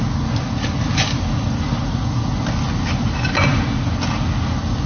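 Metal kitchen tongs clicking against a ceramic plate a few times as fried sandwiches are moved, the loudest click about three and a half seconds in, over a steady low hum.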